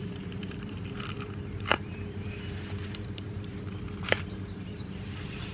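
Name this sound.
hand tool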